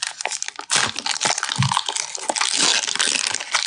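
Foil wrapper of a Pokémon trading card booster pack crinkling and tearing as it is pulled open by hand. It is a dense crackle that gets louder about a second in.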